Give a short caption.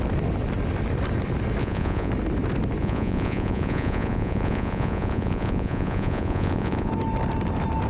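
Shatabdi Express train running at speed, recorded on board: a steady rush of wind buffeting the microphone over the running rumble of the coach.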